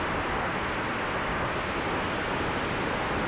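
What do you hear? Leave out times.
Airflow and propeller noise picked up by a camera riding on an E-Flite F4U Corsair RC plane in flight, powered by a Cobra C-2820 brushless electric motor: a loud, steady rushing hiss with a faint steady tone under it.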